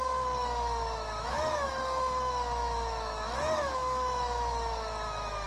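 Golden Motor HPM 10kW dual-stator permanent-magnet synchronous motor spinning unloaded on the bench, off throttle and coasting down from about 3,500 rpm: a steady electric whine that slowly falls in pitch, with a brief upward wobble about every two seconds.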